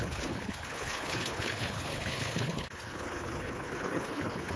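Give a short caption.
Newly installed replacement small single-cylinder Harbor Freight engine running on a go-kart as it drives off.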